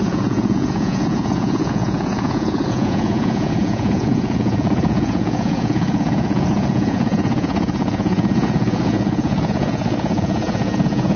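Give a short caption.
Steady, loud noise of a hovering Mi-17-type transport helicopter's rotor and turbines, mixed with the rush of fast-flowing floodwater.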